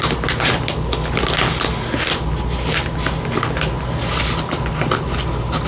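Sheets of paper planner stickers being flipped through and handled: light papery rustles and small taps, busier in the first couple of seconds, then sparser.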